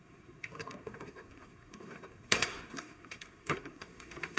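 Plastic clicks and light knocks as a printer's plastic cover is worked loose from its latches and mounts, with one sharp snap a little past halfway.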